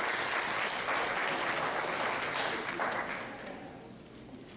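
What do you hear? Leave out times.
Audience applauding.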